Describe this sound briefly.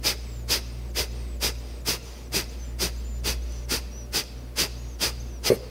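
Kapalabhati breathing.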